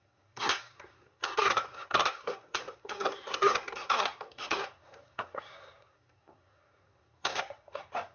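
Multi-tool blade piercing and slicing through the thin aluminium wall of a drink can, in runs of short scraping strokes: one brief burst about half a second in, a long run through the middle, a pause of about two seconds, then more cutting near the end.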